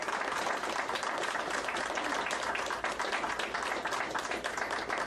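A small group applauding, a steady patter of hand claps.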